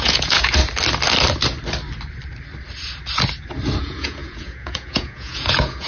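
Magic: The Gathering booster pack and cards being handled: a dense run of crinkling and tearing in the first two seconds, then scattered soft clicks and rustles as the cards are slid and shuffled.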